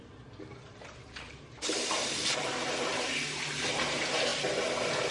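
Tap water running hard into a bathroom sink, turned on abruptly about one and a half seconds in and running steadily, as foamy face wash is rinsed off.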